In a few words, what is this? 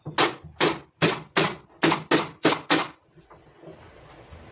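hammer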